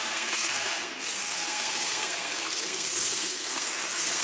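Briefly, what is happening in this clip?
Electric angle grinder with a sanding disc running steadily while sanding wood and black resin, a continuous whine over the rasp of the disc.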